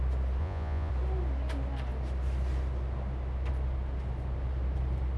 Shihlang Diving Area, Lüdao Township - On the coast
On the coast, Sound of the waves
Zoom H2n MS +XY